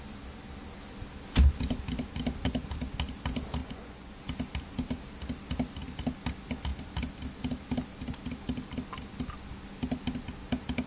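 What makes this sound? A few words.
tapping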